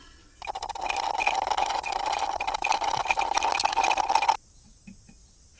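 Metal spatula scraping and clinking round the inside of a glass jar, stirring fumed silica powder into epoxy to thicken it into glue. It starts about half a second in and stops abruptly about a second and a half before the end.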